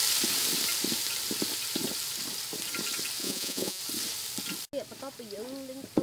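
Chopped garlic sizzling in hot oil in a metal pot while a wooden spoon stirs it, knocking and scraping against the pot. The sizzle cuts off suddenly about five seconds in, and a voice follows.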